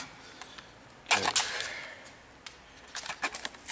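Steel parts of a knife-making belt grinder being handled: one loud metal clunk with a short scraping ring about a second in, then a few light clicks.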